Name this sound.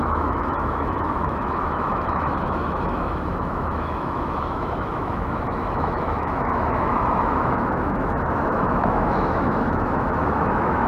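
traffic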